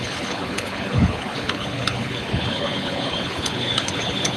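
Sparse light clicks and two soft knocks of hand tools and fittings as the carburettor is bolted back onto a Honda Aviator scooter engine, over a steady background hum, with a faint thin high whine starting a little past halfway.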